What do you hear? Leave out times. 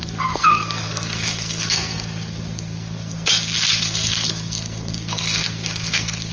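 Mi-Ki puppies playing on a tile floor: scattered clicks, scratches and knocks of claws and toys.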